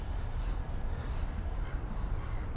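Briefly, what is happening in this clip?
Outdoor ambience: wind rumbling on the microphone, with birds calling.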